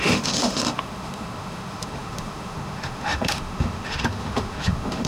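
A few light, scattered metallic clicks and taps as chrome Schaller guitar tuners are handled and fitted on a guitar headstock.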